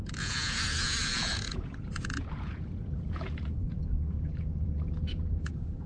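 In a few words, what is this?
fishing reel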